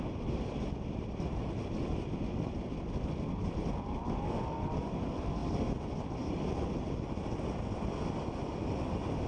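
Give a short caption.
Car driving at speed, with a steady, loud mix of engine, tyre and wind noise.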